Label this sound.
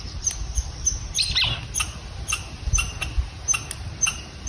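squeaky toy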